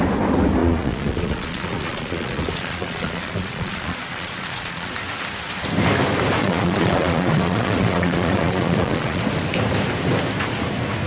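Steady rain with rolling thunder. A loud rumble at the start fades into the hiss of the rain, and another long rumble builds about five and a half seconds in.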